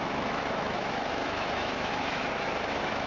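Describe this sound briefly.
BK 117 twin-turbine helicopter running on the ground with its rotors turning: a steady turbine whine over a fast, even rotor blade beat.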